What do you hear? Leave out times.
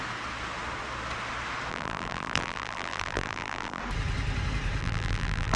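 Petrol running from a pump nozzle into a motorcycle's fuel tank, a steady hiss.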